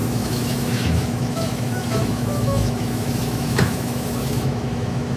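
Tap water running into a kitchen sink, a steady hiss that cuts off about four and a half seconds in, with a single sharp knock a second before. A steady low hum runs underneath.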